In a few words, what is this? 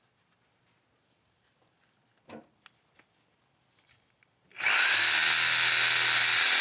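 reciprocating saw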